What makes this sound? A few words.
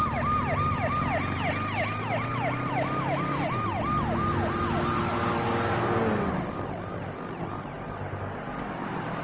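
siren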